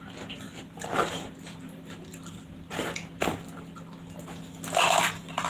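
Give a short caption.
Close-up mukbang eating sounds from two people eating spicy noodles, puri and potato curry by hand: irregular wet chewing, lip smacks and small clicks.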